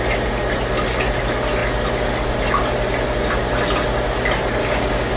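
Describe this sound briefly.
Steady low hum and water sounds of a running aquarium, with faint drips and small clicks scattered through.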